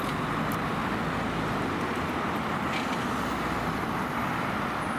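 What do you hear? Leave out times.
Dennis Sabre fire engine's siren sounding over traffic noise.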